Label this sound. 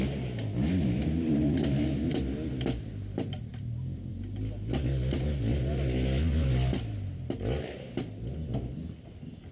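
motorcycle engine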